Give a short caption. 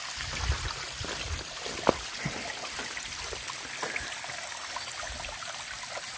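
A small mountain creek running steadily, a faint even rush and trickle of water.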